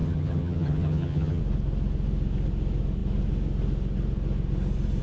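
Marine diesel engine of a fishing vessel running steadily: a low, even drone with a fast regular pulse.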